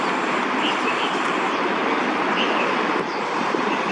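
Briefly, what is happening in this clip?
Steady hum of city traffic, an even wash of sound with no breaks, with a few faint, short high chirps now and then.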